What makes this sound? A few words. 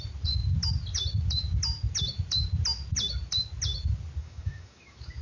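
bird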